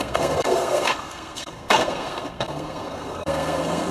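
Skateboard wheels rolling on street asphalt, with several sharp clacks of the board, the loudest a little under two seconds in.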